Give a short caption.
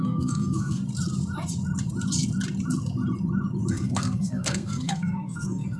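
Steady low rumble of road and engine noise inside a moving car's cabin, with faint voices and a few small clicks over it.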